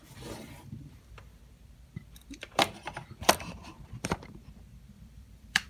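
Handling noise: a few scattered sharp clicks and taps with some rubbing, as a hard plastic toy TIE fighter is handled up close, most of them from about three seconds in and again near the end.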